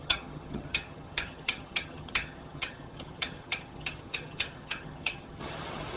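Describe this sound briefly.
Bicycle rear hub freewheel ticking as the cranks are turned backwards to work lube into the chain.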